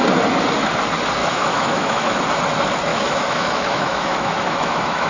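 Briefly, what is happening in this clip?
Model railway train rolling along the track.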